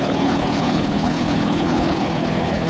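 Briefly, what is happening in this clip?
Brixton Felsberg 250's single-cylinder engine running under way on the road, its pitch rising and falling with the throttle through the bends.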